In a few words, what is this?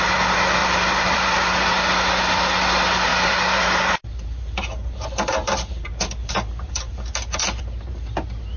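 screwdriver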